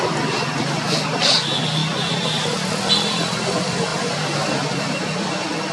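A motor engine running steadily nearby, with a few short, high chirps about one and a half seconds in and again about three seconds in.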